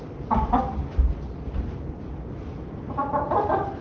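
Pet chickens clucking in their wire cage: a short two-note cluck about half a second in, and a quicker run of clucks near the end. A soft low bump comes about a second in.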